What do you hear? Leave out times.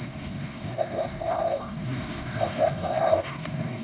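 Spotted doves cooing.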